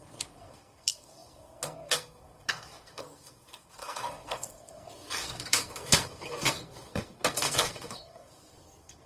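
Irregular clinks and knocks of metal parts and hand tools being handled while a display monitor is stripped for scrap, with denser clatter about halfway through and again near seven and a half seconds in.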